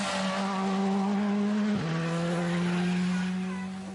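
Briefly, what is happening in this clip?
Rally car engine under hard acceleration as the car comes up a wet road.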